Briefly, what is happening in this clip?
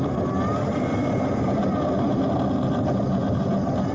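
Electric motor and propeller of an FMS 1400mm Pitts model biplane, heard from a camera on board the aircraft. It makes a steady buzz with rushing air, and faint tones in it rise and fall as the throttle changes. A thin high whine runs through most of it.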